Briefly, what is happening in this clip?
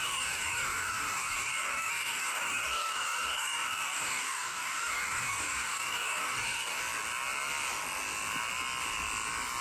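Small electric pet trimmer buzzing steadily while it clips the fur between a dog's paw pads. Its pitch dips and recovers again and again as the blade is pressed into the hair.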